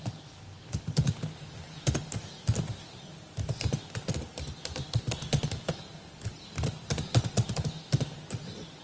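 Typing on a computer keyboard, quick runs of keystrokes with short pauses between, as an email address and then a password are entered.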